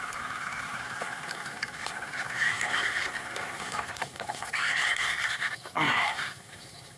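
An electric trolling motor's faint steady whine fades out about one and a half seconds in. Rod-and-reel handling follows, with rustles and a few clicks. About five and a half seconds in, a cast sets the baitcasting reel's spool whirring, its pitch falling quickly as the spool slows.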